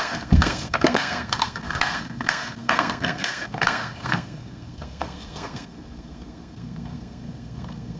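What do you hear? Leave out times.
Plastic HO-scale Walthers Power-Loc track sections being pressed together by hand.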